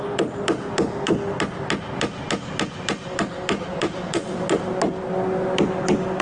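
A hammer striking nails in wooden 2x4 stair spindles to drive them back out, a steady run of sharp knocks about three a second with a brief pause near the end.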